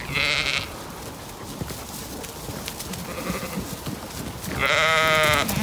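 Zwartbles sheep bleating: a short bleat about half a second in, then a longer, louder, quavering bleat near the end.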